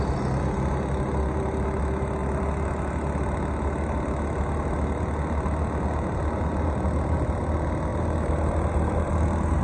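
Steady engine hum with road and wind noise from a vehicle driving along a road.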